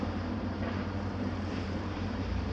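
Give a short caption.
Heavy excavator diesel engines running steadily, with a low hum and a constant rattle of machinery.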